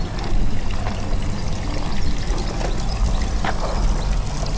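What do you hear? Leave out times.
Water of a small stream running and splashing over stones, growing gradually quieter.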